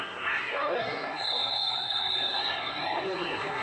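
On-pitch sound of a football match: short shouts from players and a ball being kicked, with a long, steady blast of a referee's whistle for about a second and a half near the middle.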